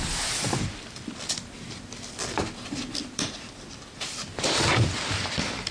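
Paper pages of a 1940 magazine being handled and a page turned: a rustle near the start, a few sharp clicks or taps in the middle, and a louder rustle of the page turning near the end.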